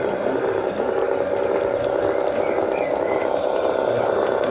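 G-scale model railcar running along the garden-railway track: a steady hum of its motor and gears with the rattle of its wheels on the rails.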